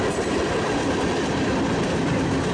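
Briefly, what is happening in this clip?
Freight cars of a long mixed manifest train cruising by, their steel wheels running over the rails in a steady, loud stream of clatter, with a steady tone running underneath.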